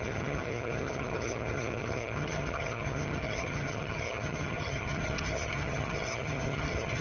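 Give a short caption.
Koga Kimera road bicycle rolling along a paved road, heard from a GoPro under the saddle: steady tyre and road noise with a low rumble, and a few sharp clicks from bumps.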